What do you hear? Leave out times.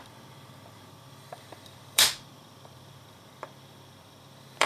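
Hard 3D-printed plastic parts being handled, giving a scatter of light clicks and a few sharper knocks.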